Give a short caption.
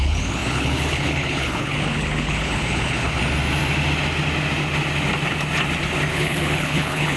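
Heavy diesel engine of a crawler bulldozer running hard under load as it pushes a loaded log truck stuck in mud.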